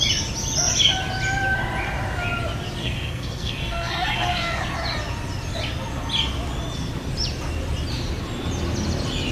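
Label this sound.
rooster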